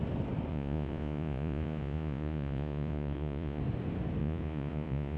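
Steady low rumble of engines: a diesel locomotive approaching slowly along the track, mixed with road traffic of cars and motorcycles passing alongside.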